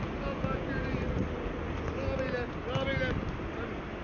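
Footballers' short shouts and calls on a training pitch, over wind noise on the microphone, with a couple of sharp knocks from balls being kicked.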